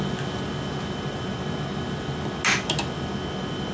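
A single sharp mouse-button click about two and a half seconds in, followed by a couple of fainter clicks, over a faint steady computer hum.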